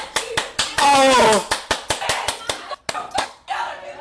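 A person clapping hands rapidly, about four or five claps a second, and letting out a loud yell that falls in pitch about a second in, then more claps and shorter shouts.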